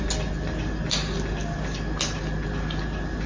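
Three short, sharp, wet clicks about a second apart, the middle one loudest: mouth and lip smacks of someone chewing food eaten by hand. A steady low hum runs underneath.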